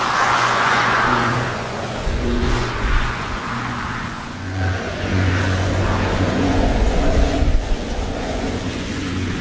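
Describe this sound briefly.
Car engine running at steady speeds, its note stepping between levels.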